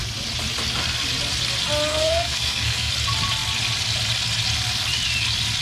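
Small salmonete (goatfish) frying in oil in a wok: a steady sizzle.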